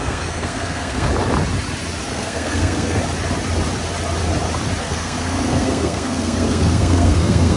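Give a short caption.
Small boat's outboard motor running steadily as the boat cruises, with water and wind noise.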